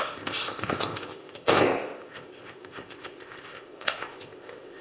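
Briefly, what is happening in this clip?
Ratchet wrench and socket loosening the chainsaw's two bar-cover nuts.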